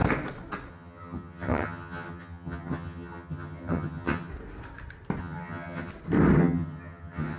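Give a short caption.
Cardboard shipping box being torn open and handled by hand: irregular scraping, tearing and rustling of cardboard and tape.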